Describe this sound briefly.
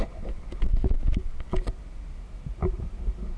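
Wind buffeting a moving camera's microphone during a ride.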